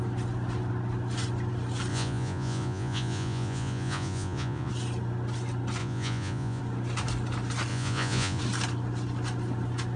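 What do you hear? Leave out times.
Puppies padding and scratching about on loose newspaper, the paper rustling with scattered soft clicks, over a steady low electrical hum.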